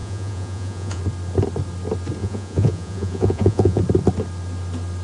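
Typing on a computer keyboard: scattered soft key taps, coming thickest in a quick run about three to four seconds in, over a steady low hum.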